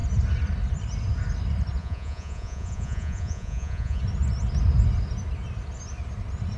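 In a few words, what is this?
bird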